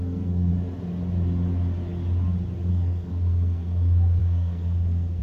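Car engines running at low speed, a low drone that swells about four seconds in as a car drives slowly past close by.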